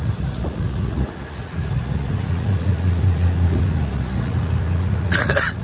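Wind buffeting the microphone on a ferry's open deck, a loud irregular low rumble, over a steady low drone from the ship under way.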